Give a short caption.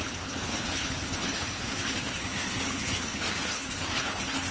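Freight train wagons rolling steadily past, wheels knocking over rail joints.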